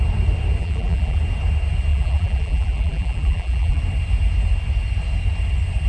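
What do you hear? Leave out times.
Steady low rumble heard from inside a parked car, with a faint steady high-pitched whine over it.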